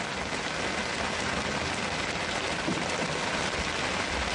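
Steady rain falling on lake water, a wooden boat and wet dock decking, with scattered drop ticks.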